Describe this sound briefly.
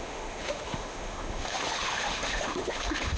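A hooked trout splashing and thrashing at the water's surface in irregular bursts as it is played on a light spinning rod, over the steady wash of river water.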